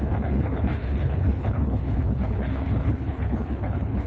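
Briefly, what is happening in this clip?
A dense barrage of fireworks launching and crackling: a continuous heavy low rumble with many rapid, irregular pops and cracks, and no clear beat.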